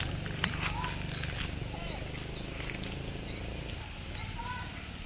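Birds calling: one repeats a short high chirp about every three-quarters of a second, while others add a few lower call notes and one quick falling whistle about two seconds in. A low steady rumble runs underneath.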